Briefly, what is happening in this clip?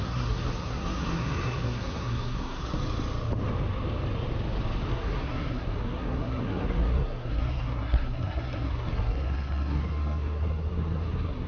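Motorcycle engine running at low speed in stop-and-go traffic, with the low rumble of surrounding cars and a bus, and car horns honking now and then.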